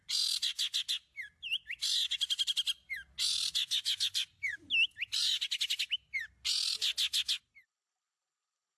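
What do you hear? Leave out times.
Recorded songbird calls for masteran training. Rapid, harsh trilled phrases come first.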